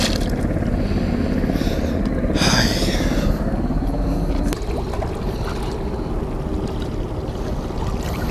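A small splash as a released bass drops back into the water right at the start, over a steady low rumble that continues throughout.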